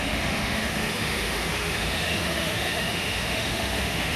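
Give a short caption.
Handheld electric rotary polisher running steadily, its spinning pad worked against a car's front bumper.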